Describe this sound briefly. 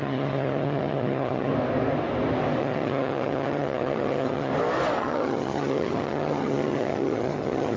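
A pack of crate-engine dirt late model race cars running on a dirt oval, their engines rising and falling in pitch as they accelerate out of the turns.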